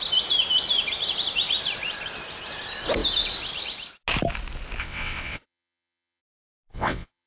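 Birds chirping, broken about two and a half seconds in by the crisp click of a golf club striking a ball. After an abrupt cut and a short silence, two more sharp club-on-ball strikes come near the end.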